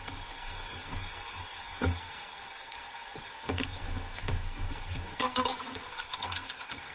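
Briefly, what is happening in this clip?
Chicken sizzling in a frying pan on a small galley stove, with a spatula stirring it and knocking against the pan.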